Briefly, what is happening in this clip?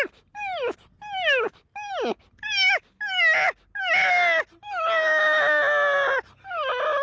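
A man's vocal imitation of a small puppy whimpering in the cold.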